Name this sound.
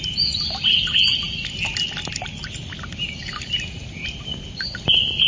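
pouring liquid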